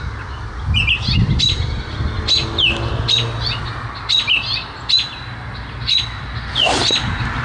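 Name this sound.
songbirds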